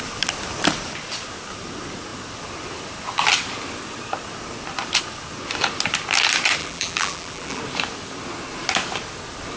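Hard plastic parts of a Hybrid Magnum toy gun clicking and knocking as they are handled and fitted together: a scatter of sharp clicks, with a denser cluster a little past the middle.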